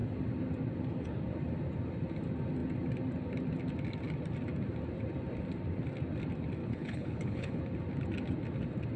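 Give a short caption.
Steady cabin noise of a jet airliner on approach to landing, heard from a window seat over the wing: an even low rumble of engines and airflow.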